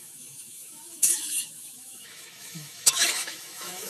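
Wheat-flour bondas deep-frying in hot oil, a steady sizzle, with a slotted metal spatula scraping against the metal pan twice, about a second in and about three seconds in.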